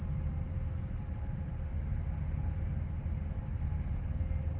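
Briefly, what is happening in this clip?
Steady low machinery rumble with a constant hum over it, unchanging throughout.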